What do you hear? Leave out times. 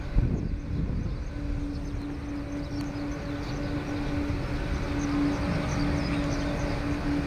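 Boeing 777-200 jet engines running at low taxi power as the airliner rolls slowly along the runway. A steady, constant-pitched drone sits over a low rumble and grows slowly louder.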